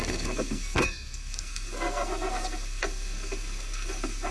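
A glass pickle jar is capped and set down on a table with one sharp knock about a second in. This is followed by light clicks and scrapes of chopsticks mixing food in a stainless-steel bowl, with a second small knock partway through.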